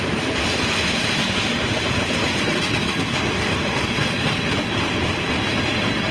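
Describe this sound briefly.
CSX freight train's covered hopper cars rolling past close by: a steady, loud rumble of steel wheels on the rails, with a rapid run of wheel clicks all through.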